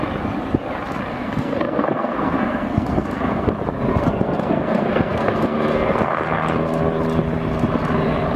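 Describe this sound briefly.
MBB Bo 105 twin-turbine helicopter flying display manoeuvres overhead. Its rotor and turbines make a loud, steady sound whose pitch shifts now and then as it climbs and turns.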